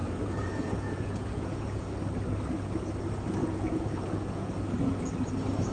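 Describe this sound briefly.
Steady trickling and running of pool water.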